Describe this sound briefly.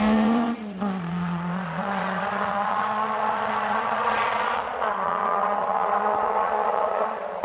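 Historic rally car's engine at full throttle.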